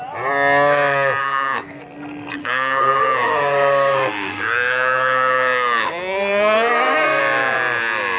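Young cattle mooing: a run of about five drawn-out moos, one after another, each rising and then falling in pitch, with two animals' calls overlapping at times.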